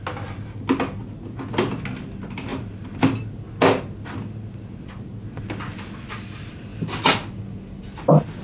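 Scattered plastic clicks and knocks as power and data cables are handled and plugged into an HP DeskJet Ink Advantage 3788 printer, the loudest knock about four seconds in and two more thumps near the end, over a faint steady low hum.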